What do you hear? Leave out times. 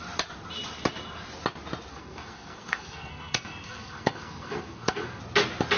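Butcher's cleaver chopping goat meat on a wooden stump block.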